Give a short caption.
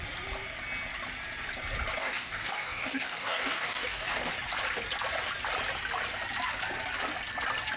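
Water trickling from a tap into a large plastic tub of water, with a small child splashing in it.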